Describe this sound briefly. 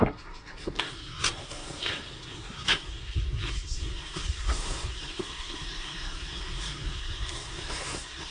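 Hand digging in sandy soil.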